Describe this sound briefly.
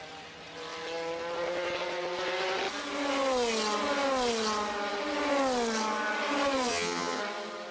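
A pack of GT race cars, Ferrari F430 GT2s among them, running at speed.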